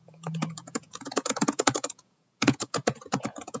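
Typing on a computer keyboard: a fast, irregular run of keystrokes with a brief pause a little over two seconds in.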